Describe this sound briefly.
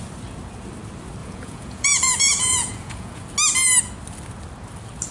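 Squeaky toy ball squeezed in a dog's mouth.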